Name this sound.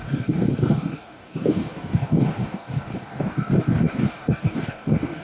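siren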